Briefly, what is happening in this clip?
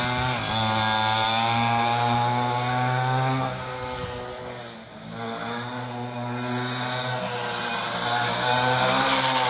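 Small two-stroke pocketbike engine revving hard, its pitch rising and falling as the rider accelerates and brakes through the corners.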